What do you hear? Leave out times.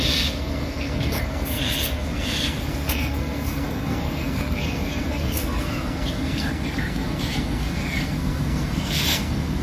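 Outdoor background of steady low traffic rumble.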